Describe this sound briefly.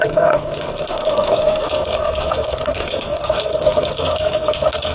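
Underwater ambience: a steady watery hiss dotted all through with sharp clicks and crackles.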